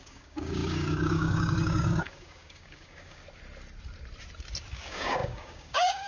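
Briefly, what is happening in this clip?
Young Asian elephants calling.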